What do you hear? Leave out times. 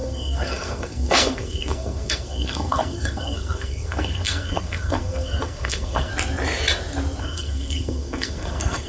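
Close-miked eating by hand: fingers tearing chicken leg meat and mixing rice and curry on a plate, with chewing and lip smacks. These come as scattered soft clicks and smacks over a faint steady low hum.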